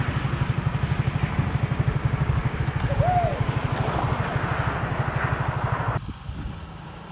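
Motor vehicle engine running at a steady speed with a fast, even pulsing, under wind noise. It cuts off suddenly about six seconds in, leaving a quieter hum.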